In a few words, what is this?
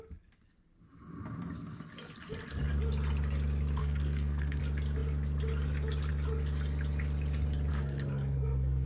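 faucet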